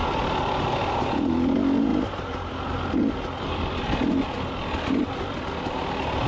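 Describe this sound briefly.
KTM 300XC two-stroke dirt bike engine running under way, its note surging in many short, irregular bursts.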